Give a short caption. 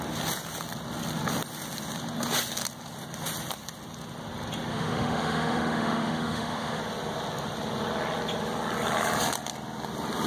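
A steady low mechanical hum runs under a noisy, rustling outdoor background, with a few short clicks or knocks along the way.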